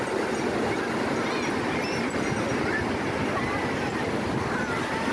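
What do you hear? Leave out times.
Ocean surf breaking and washing over the sand, a steady rush of water, with faint distant voices calling.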